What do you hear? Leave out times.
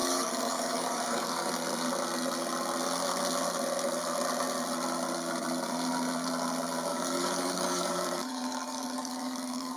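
Handheld thermal fogging machine's pulse-jet engine running with a steady drone as it blows out insecticide fog.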